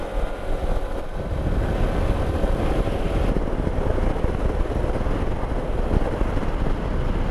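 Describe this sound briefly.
Steady wind rumble on the microphone and running noise from a moving road vehicle.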